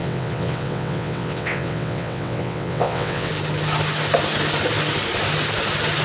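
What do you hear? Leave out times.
Potatoes in onion masala sizzling in a non-stick frying pan while being stirred with a wooden spatula.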